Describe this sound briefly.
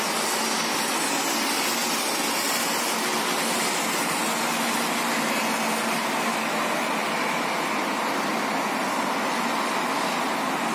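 Steady traffic noise from busy multi-lane highways below, a continuous wash of tyres and engines, with a faint low engine hum that comes and goes.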